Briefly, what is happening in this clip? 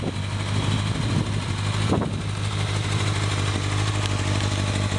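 Kawasaki Ninja ZX-6R inline-four motorcycle engine idling steadily.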